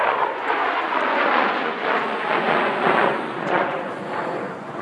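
Jet noise from four F-16 Fighting Falcons of the Thunderbirds flying in diamond formation as they pull up into a vertical climb: a rough, uneven roar that swells and fades slightly.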